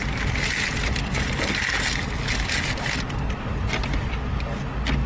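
Paper sandwich wrapper crinkling and rustling in irregular bursts as a burger is handled, with a few light clicks, over a steady low rumble in the car cabin.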